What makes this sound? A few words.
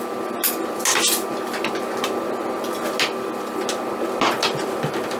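handling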